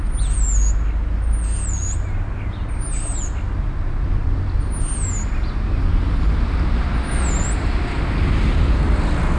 Beynost, Place de la Gare, an old man walking slowly to his car
An old man walking slowly, then going away with his car.
PCM-D50, SP-TFB-2, binaural.
Beynost, France